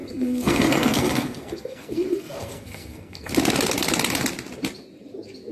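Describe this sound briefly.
Domestic pigeons cooing.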